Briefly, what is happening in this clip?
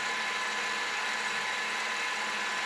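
TOS FN20 milling machine dry-cutting aluminium under CNC, the spindle and cutter making a steady whirring hum with several steady tones.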